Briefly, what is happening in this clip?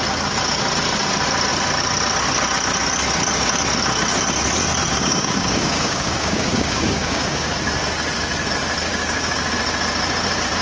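Long-tail boat engine running steadily under way, with a steady high whine over the engine noise.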